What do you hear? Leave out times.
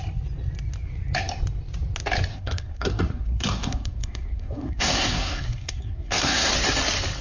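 Dry baked honey-cake layers crackling as they are snapped by hand into a plastic chopper bowl.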